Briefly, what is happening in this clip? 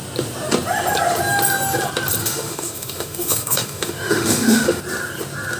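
Crunching and chewing of pieces of baked clay pot: many short, irregular crunches.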